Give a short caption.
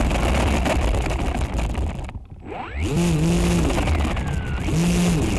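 Electric motor and propellers of a small FPV aircraft buzzing, the pitch rising and falling with the throttle.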